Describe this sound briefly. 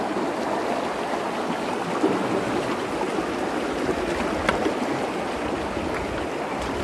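Shallow Virgin River water rushing and riffling steadily over stones, with gusts of wind buffeting the microphone now and then.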